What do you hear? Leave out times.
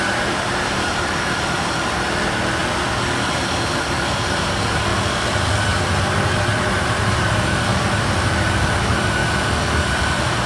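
Virginia Abrasives VA CD3 three-speed handheld electric core drill wet-coring into a stone block, its motor and gearbox running with a steady high whine whose pitch wavers slightly as the bit takes load.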